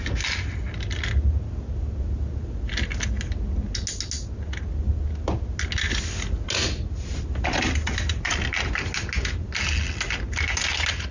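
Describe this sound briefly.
Diecast metal model car, a Toyota GR Supra race car, being handled: irregular small clicks and clacks of its opening doors and metal body against fingers, nails and other model cars.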